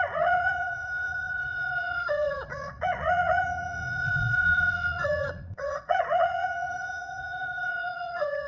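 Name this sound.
rooster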